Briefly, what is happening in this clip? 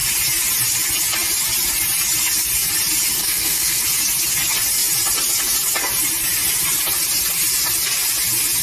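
Flour-dusted Atlantic herring frying in hot oil in a pan: a steady sizzle with scattered small pops and crackles.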